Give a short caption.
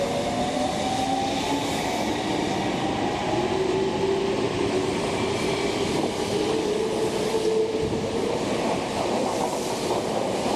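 Semboku Rapid Railway 7000 series electric train pulling out of the station and accelerating past.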